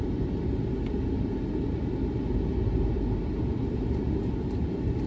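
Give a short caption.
Steady low rumble of a parked car's idling engine, heard from inside the cabin.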